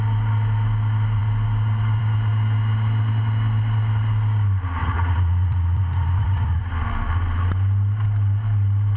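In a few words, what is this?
kart engine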